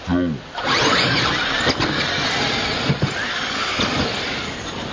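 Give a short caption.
Two radio-controlled monster trucks launching and racing side by side on dirt.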